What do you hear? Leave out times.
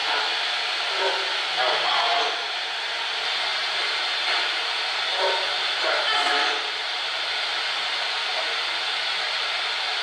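Spirit box sweeping through radio stations.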